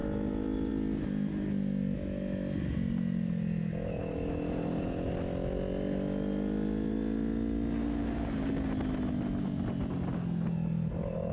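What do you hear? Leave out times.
2020 Kawasaki Ninja 400's parallel-twin engine heard from on board, its revs rising and falling over and over as the bike accelerates and rolls off through the corners.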